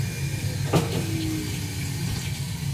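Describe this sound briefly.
Scattered clicks, knocks and brushing noises from someone walking up and handling the camera, over a low steady hum.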